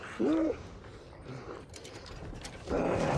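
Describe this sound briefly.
A man's distressed vocal sounds.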